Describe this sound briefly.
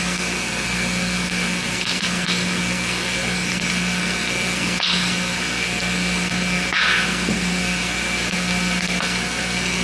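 Steady electrical hum, low with a thin whine above it, broken by scattered sharp clicks and pops at irregular intervals.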